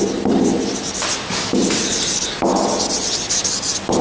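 Marker pen writing on a whiteboard: irregular sharp taps of the tip on the board, each fading quickly, with scratchy strokes between them.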